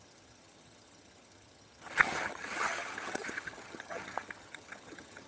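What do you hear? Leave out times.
Fabric rustling in irregular bursts, from a jacket sleeve and tent cloth moving as the ice angler works his line by hand.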